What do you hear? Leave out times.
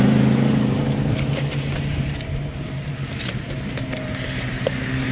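Bobcat mini excavator's diesel engine running steadily at idle, with faint scrapes and clicks of a steel spade cutting into dirt.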